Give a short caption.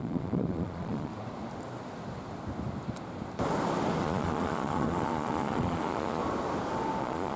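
Road traffic at a busy intersection, vehicles passing.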